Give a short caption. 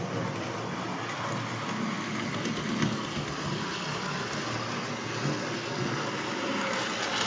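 Model diesel train running on the layout's track.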